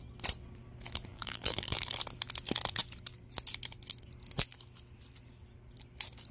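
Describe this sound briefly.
Plastic shrink-wrap sleeve crinkling and tearing as it is peeled by hand off a plastic toy capsule.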